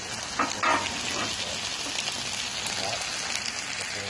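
Hash browns, bacon and sausage sizzling steadily on a hot steel plow disc (discada) over a propane burner. Two short sharp clicks come a little under a second in.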